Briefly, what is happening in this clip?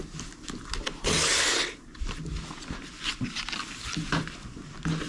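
Paper and cardboard packaging of a watch band being opened and handled: rustling, scraping and crinkling of paper and card. There are two longer rasping bursts.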